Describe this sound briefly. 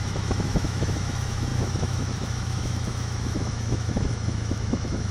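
A car being driven, with steady engine hum and road noise.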